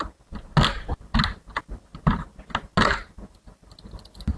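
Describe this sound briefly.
Mechanical keyboard switches being pulled out of their sockets and replacement switches pressed in: irregular plastic clicks and snaps.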